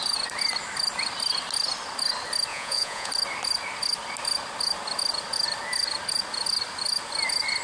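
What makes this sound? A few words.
cricket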